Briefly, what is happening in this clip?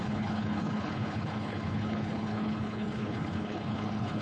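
Large diesel engine running steadily with a low, even hum.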